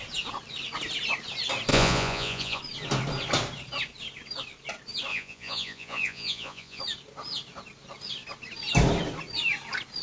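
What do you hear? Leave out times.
Young chickens peeping steadily as they feed, a rapid stream of short, high, falling chirps.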